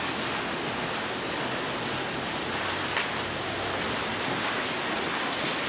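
Steady, even hiss of room noise with a faint low hum beneath it, no speech.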